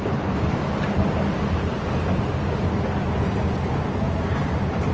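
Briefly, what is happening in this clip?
Escalator running, heard from on the moving steps.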